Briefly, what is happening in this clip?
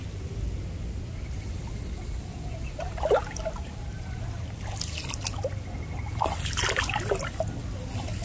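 Shallow rice-field water splashing, sloshing and trickling in short scattered bursts as a small hand fishing net is dipped and lifted.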